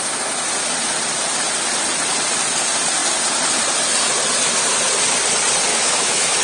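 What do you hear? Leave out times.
Small waterfall cascading between rock boulders.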